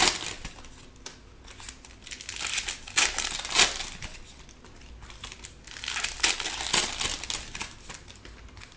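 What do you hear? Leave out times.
Foil wrappers of Panini Chronicles Baseball trading-card packs being torn open and crinkled by hand.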